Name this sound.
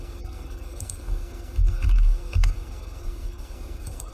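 computer mouse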